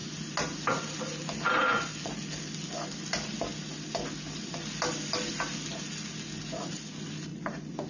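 Chopped onion, pepper and freshly added tomato sizzling in a nonstick wok while a wooden spoon stirs, knocking and scraping against the pan in scattered sharp clicks. The loudest scrape comes at about two seconds.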